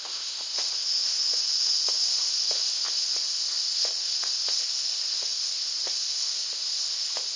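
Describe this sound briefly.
Steady high-pitched insect chorus that swells and eases slowly, with faint sharp clicks at irregular intervals through the first two-thirds.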